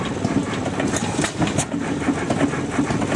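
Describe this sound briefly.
Foos Jr. 6 hp single-cylinder hit-or-miss stationary engine running, its flywheels turning with a steady rapid mechanical clatter, with a few sharper knocks standing out.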